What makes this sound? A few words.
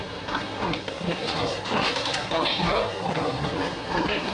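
pig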